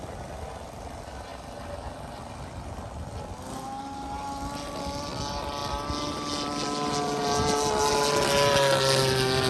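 Small propeller engine of an aircraft flying past: a buzzing engine tone that fades in about three and a half seconds in, grows louder toward the end and dips slightly in pitch as it passes.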